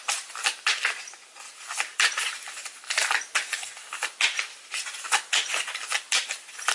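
A deck of tarot cards being shuffled by hand: the card edges flick and slap against each other in a string of quick, uneven clicks.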